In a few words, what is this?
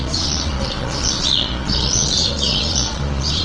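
tractor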